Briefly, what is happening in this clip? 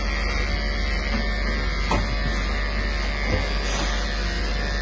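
Electric pet clippers running with a steady buzzing hum as they shave the fur on a dog's foreleg, with a few faint clicks.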